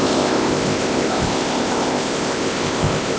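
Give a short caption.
Wide, fast river rushing over rapids: a steady, loud roar of water.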